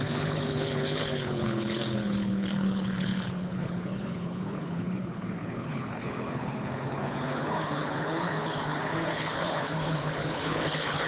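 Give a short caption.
Racing hydroplanes' engines running at full speed as the boats race past, a loud continuous engine drone.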